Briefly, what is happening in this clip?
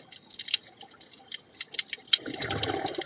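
Scuba diver breathing underwater through a regulator.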